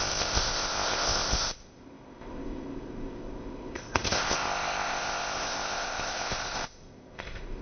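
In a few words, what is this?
welder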